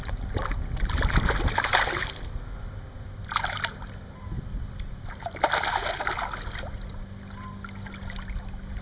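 Hooked largemouth bass thrashing at the surface, throwing up splashes in three bursts: about half a second in, about three and a half seconds in, and about five and a half seconds in. A faint low steady hum runs under it from about six and a half seconds in.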